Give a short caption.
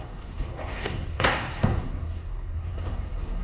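Cardboard box flaps and packing being handled: rustling of plastic wrap and scraping of cardboard and polystyrene in several short bursts.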